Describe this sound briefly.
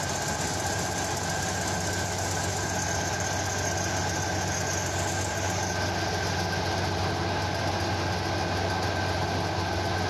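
Tractor engine running steadily under load while the tractor is bogged down in deep paddy-field mud.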